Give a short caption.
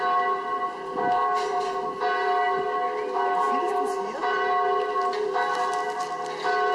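Church bells ringing, struck again and again in a steady peal.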